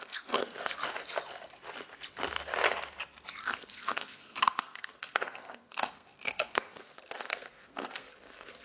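Lotus root slices being bitten and chewed: a run of crunches, several a second, with a few sharper snaps in the middle.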